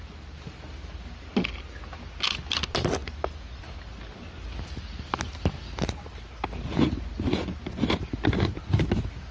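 Close, crinkly rustling with a few sharp clicks, the loudest a little after the start, then a run of soft thuds and rustles through the second half.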